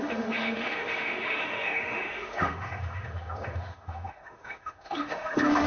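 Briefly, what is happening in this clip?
1986 Crane Radcliffe toilet flushing.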